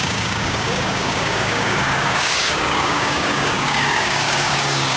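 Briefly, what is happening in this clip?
Vehicle engines running with steady road and traffic noise, a low engine hum throughout.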